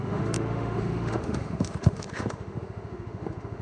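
Small scooter engine idling with a steady low putter. A stronger engine hum sits over it for about the first second and a half, then fades. Two light knocks, about half a second in and about two seconds in.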